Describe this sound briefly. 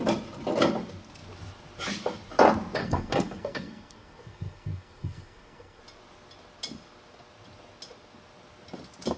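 Irregular metal clanks and knocks as a front strut fitted with an aluminum leveling spacer is handled and worked up into the truck's upper strut mount, in two busy clusters with a few scattered knocks later.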